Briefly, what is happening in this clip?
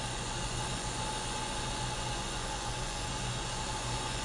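Hot air rework station blowing steadily over an A14 CPU to melt its solder so the chip can be lifted off: an even hiss with a thin steady whine.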